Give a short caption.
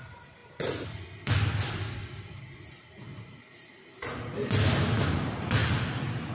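Basketball bouncing on a hardwood gym floor: about six separate sharp bounces.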